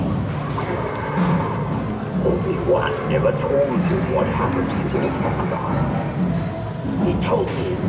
Møhlenpris, Bergen, Norwegen - Bergen - science center Vilvite, movie roboter
Inside the science museum.
The sound of a facial expression control roboter, that interprets famous movie scene dialogues.
international sound scapes - topographic field recordings and social ambiences